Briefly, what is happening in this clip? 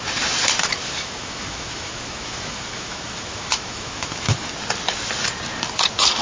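Scissors snipping paper in short, irregular cuts, with paper rustling as the cut-out is handled.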